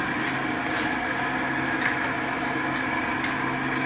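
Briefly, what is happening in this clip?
Steady mechanical hum of running heat pump units, several held tones over a low drone.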